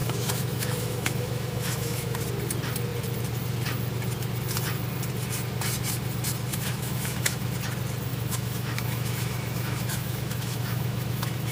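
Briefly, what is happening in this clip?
Origami paper rustling and creasing faintly as it is folded by hand, with many small crackles and scrapes.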